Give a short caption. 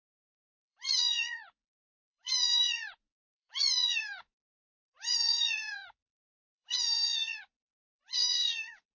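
A kitten meowing over and over.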